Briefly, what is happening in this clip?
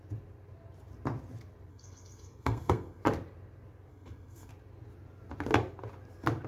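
Small plastic stationery items being set down and shuffled inside a clear plastic storage box.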